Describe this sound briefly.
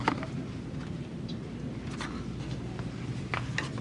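Handling noise: scattered light clicks and rustles of products being picked up and moved.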